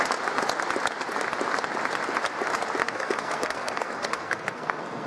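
A large audience applauding, many hands clapping at once in a dense, steady patter.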